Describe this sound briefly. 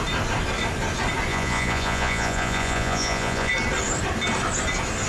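Model train running on the layout's track: an even hiss of small wheels rolling on rail, with short high-pitched squeaks now and then.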